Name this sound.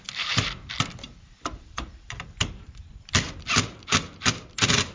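impact driver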